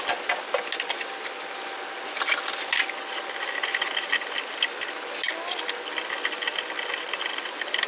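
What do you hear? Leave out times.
Hand screwdriver turning screws that mount stepper motors onto a 6040 CNC router's aluminium frame: scratchy turning and light rattling.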